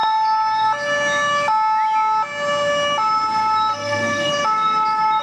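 Swiss ambulance's two-tone siren, alternating evenly between a high and a low note, each held about three-quarters of a second, over the low rumble of street traffic.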